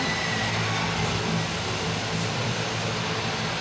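A steady low mechanical hum with an even background hiss, unchanging throughout.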